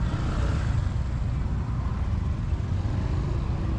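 Steady road traffic noise of a busy street: an even rumble of passing vehicles with hiss above it.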